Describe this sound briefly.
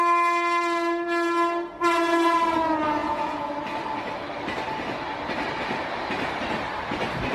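Freight wagons rolling past close by, a steady rumble and clatter of wheels on rails.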